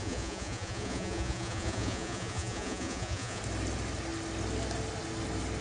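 Tomato-based sauce sizzling and bubbling in a nonstick wok as it is stirred with a silicone spatula, a steady rain-like hiss. A low rumble comes and goes about once a second underneath.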